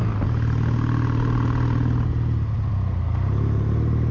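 Kawasaki W800's air-cooled parallel-twin engine running steadily as the motorcycle rides along.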